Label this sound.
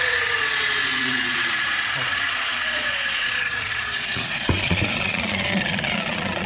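angle grinder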